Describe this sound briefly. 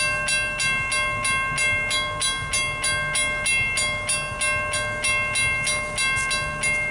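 Everett Railroad 11, a 2-8-0 steam locomotive, working toward the crossing.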